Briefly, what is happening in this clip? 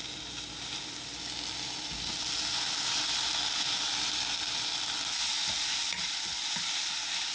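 Sliced mushrooms, green onion and garlic sizzling in olive oil in a nonstick frying pan while a wooden spatula stirs and scrapes them. It opens with a string of sharp clicks from utensils against the pan.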